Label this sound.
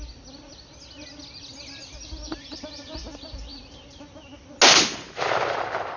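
gunshot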